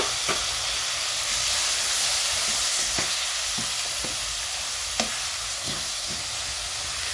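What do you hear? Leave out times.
Vegetables sizzling in a metal frying pan, the hiss slowly dying down, while a wooden spoon stirs them with scattered sharp knocks and scrapes against the pan.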